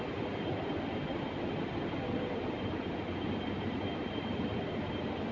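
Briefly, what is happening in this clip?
Steady industrial machinery noise from a powder coating line's pre-treatment cleaning section.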